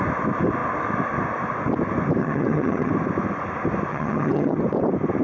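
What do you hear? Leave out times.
Boeing 777-300ER's twin GE90 turbofans running at taxi power, a steady jet hum, with wind buffeting the microphone.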